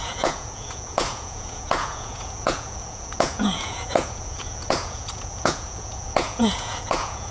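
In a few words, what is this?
knife chopping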